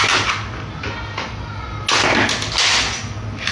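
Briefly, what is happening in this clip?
Blue plastic toy revolver making four sharp cracks as it is loaded with a rod dart and fired.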